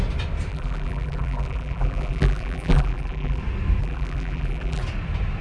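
Deep, steady rumble of the ferry Nuraghes under way, heard inside a passenger cabin. A cabin door latch clicks and the door shuts with a knock about two and a half seconds in.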